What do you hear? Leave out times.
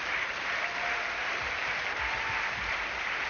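Stadium crowd applauding steadily: an even wash of many hands clapping.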